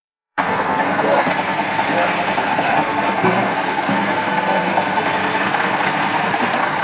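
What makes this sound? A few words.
truck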